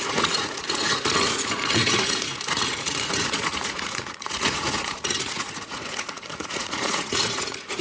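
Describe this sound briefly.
Clear plastic parts bag crinkling while loose Lego Technic pieces are emptied out and pushed around on a tabletop, the plastic parts clattering and clicking against each other throughout.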